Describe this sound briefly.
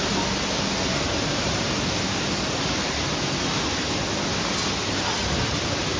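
Canning production line running.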